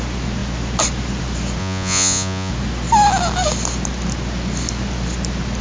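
Newborn baby's brief whimper: one short squeak falling in pitch about three seconds in. A sharp click comes earlier, over a steady low hum.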